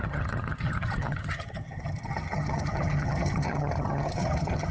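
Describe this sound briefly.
Underwater sound through an action camera's waterproof housing: a continuous muffled rush of moving water with gurgling.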